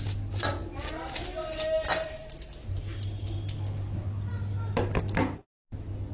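A hand working dry atta flour in a stainless steel bowl, with sharp clinks and taps against the metal bowl over a steady low hum and a voice faintly in the background. The sound cuts out completely for a moment near the end.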